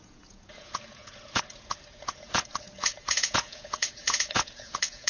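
Ice crackling and popping: irregular sharp clicks and snaps that begin about a second in, over a faint steady tone.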